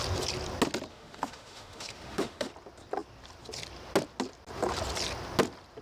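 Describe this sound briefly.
Plastic water bottles being flipped, caught and landed again and again: many sharp, irregular knocks of bottle on hand and ground, some in quick succession, with water sloshing inside. Wind rumbles on the microphone at times.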